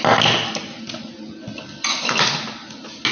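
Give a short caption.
Hands handling loose electrical wires and a small plastic switch on a tabletop: a few short rustling, scraping sounds.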